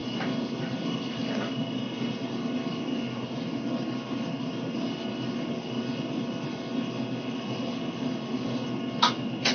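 Two sharp clicks close together near the end, over a faint steady hum: the two-way solenoid valve of a BestCode continuous inkjet printer switching partway through its printhead clean cycle. The click marks the start of the makeup-fluid flush through the printhead.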